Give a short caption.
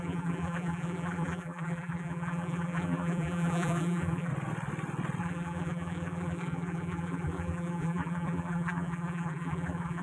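Motorbike engine running steadily while riding along a dirt road, with wind and tyre noise.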